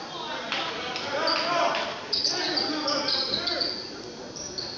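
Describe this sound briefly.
Basketball game sounds in a gym: a ball bouncing on the hardwood court and sneakers squeaking in short high chirps, over crowd voices.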